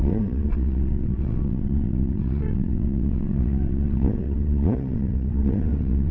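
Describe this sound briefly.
Suzuki GSX-R 750's inline-four engine running at low, fairly steady revs as the motorcycle rolls slowly in traffic, with a heavy low rumble.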